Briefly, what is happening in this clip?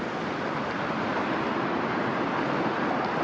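Steady city street traffic noise with no clear rise or fall, and a single short click late on.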